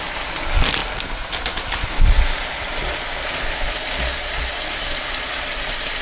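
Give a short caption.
Frying pan of lamb in thick sauce sizzling and bubbling steadily as frozen mixed vegetables go in and a spatula stirs them through.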